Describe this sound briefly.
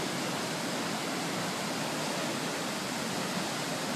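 Waterfall in spate: a heavy flow of muddy floodwater plunging down a rock cliff, making a steady, unbroken rush.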